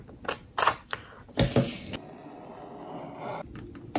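Small scissors snipping through vellum paper: a few sharp clicks in the first two seconds, the loudest pair about one and a half seconds in. Then quieter paper handling, with a couple more clicks near the end.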